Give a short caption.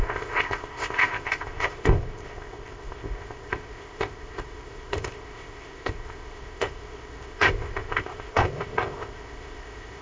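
A tarot deck being shuffled by hand, poker-style.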